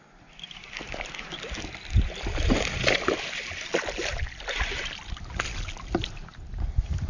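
A hooked largemouth bass splashing in shallow water at the shoreline as it is reeled in on a baitcasting reel, beginning about one and a half seconds in, with scattered clicks and a few low thumps.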